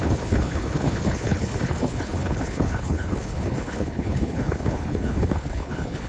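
Steam-hauled passenger train running, heard from onboard: a steady rumble with quick wheel-and-rail clatter, and wind buffeting the microphone.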